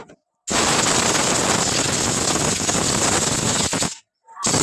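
Compressed-air blow gun blasting air into a motorcycle carburetor body to clear dirt from its passages: a loud, steady hiss for about three and a half seconds, a short break, then a second blast near the end.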